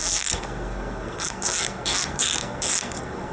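A sharp pencil point twisted through a small piece of fabric to open an eyelet hole: a series of short scratchy rustles, about six of them, the first soon after the start and the rest close together in the second half.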